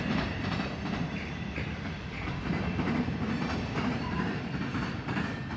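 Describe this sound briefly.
Freight train cars rolling slowly past, their wheels clacking unevenly over the rail joints over a steady rumble, with a faint wheel squeal now and then. The train is slowed for a curve just ahead.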